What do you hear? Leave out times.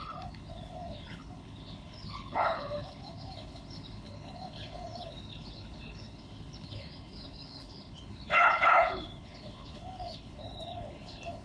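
A dog barking in short bouts.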